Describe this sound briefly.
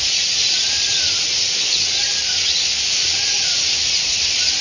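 A large flock of bulbuls chattering in palm fronds: a dense, high, continuous twitter of many overlapping quick notes.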